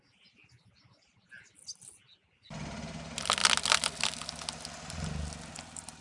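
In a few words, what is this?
straw ball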